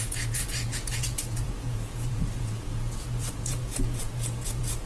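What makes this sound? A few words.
sandpaper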